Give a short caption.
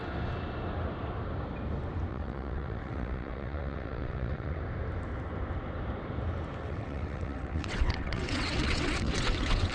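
Steady low hum of a boat motor as the boat moves slowly.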